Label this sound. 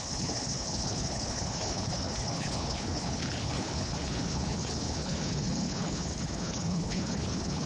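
insects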